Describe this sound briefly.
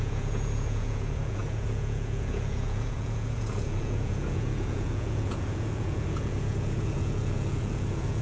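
Diesel engine of a heavy rotator wrecker idling steadily, a constant low hum heard from inside the cab.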